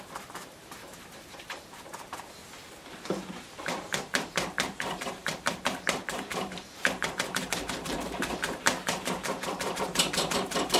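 Sponge dabbed repeatedly onto paper clipped to a board, laying on acrylic paint: soft quick taps, sparse and faint at first, then from about three seconds in about four a second, growing denser toward the end.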